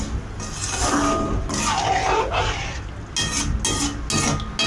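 A perforated metal skimmer spoon stirring vermicelli in water in a metal wok: two longer scraping strokes across the pan, then about four sharp metallic clinks in the second half as the spoon knocks against the pan.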